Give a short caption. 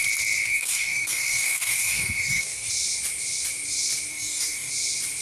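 Loud insect chorus.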